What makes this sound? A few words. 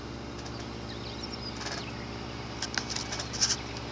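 engine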